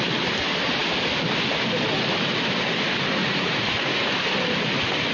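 Steady rushing of water from the waterfall and creek in the gorge: an even hiss with no breaks, and a few faint ticks over it.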